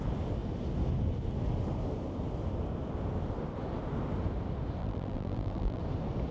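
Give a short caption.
Strong wind buffeting the microphone over the steady wash of surf breaking on the beach.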